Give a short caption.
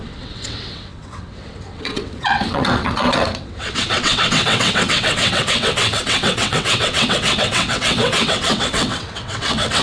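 Rapid back-and-forth strokes of an abrasive rubbing against the cabreuva wood of a kunai, in runs broken by short pauses.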